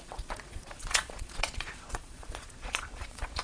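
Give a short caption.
Close-miked chewing of a mouthful of chicken biryani eaten by hand: a quick, irregular run of wet mouth smacks and clicks, with some crunchy bites.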